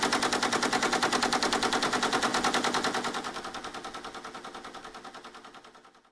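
Teletype ASR 33 clattering at a fast, even rate of about ten strokes a second, its normal speed of ten characters a second. It fades away over the last few seconds and stops just before the end.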